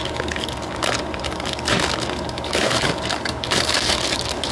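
Plastic packaging crinkling and rustling as it is handled and opened, in irregular crackles that grow busier in the second half.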